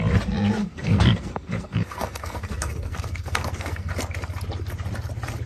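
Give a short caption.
Pigs grunting and feeding: a continuous mass of small chomping clicks.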